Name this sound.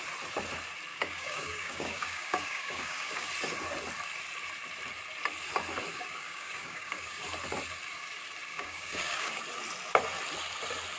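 frying chicken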